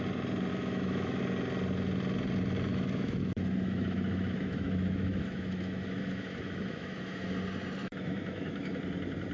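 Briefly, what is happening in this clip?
Kubota RT120 power tiller's single-cylinder diesel engine running steadily as it pulls a trailer, heard in several shots cut together, so the sound shifts abruptly a few times.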